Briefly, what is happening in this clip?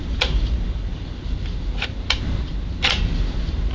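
Irregular sharp clicks and taps from a Polaroid Piranha 790 camera being handled, about a dozen spread unevenly.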